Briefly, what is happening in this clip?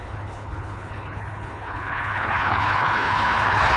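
Airbus A330-300 airliner's jet engines on the runway.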